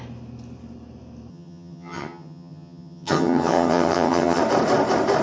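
Ford 8N tractor's four-cylinder flathead engine being cranked by its starter motor, starting suddenly about three seconds in and going on in even pulses. It cranks a little slowly, off a weak 12-volt battery that is on the charger. Before the cranking, only a low steady hum.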